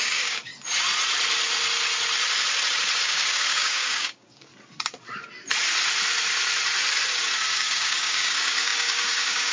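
Cordless drill spinning the shaft of a homemade RC truck rear axle in a PVC housing, running in bursts: a short one at the start, then a run of about three and a half seconds, a pause of about a second near the middle, and another long run to near the end.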